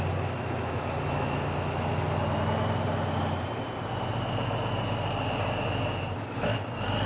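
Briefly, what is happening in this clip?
Tatra truck-trial truck's diesel engine working hard under load as it climbs.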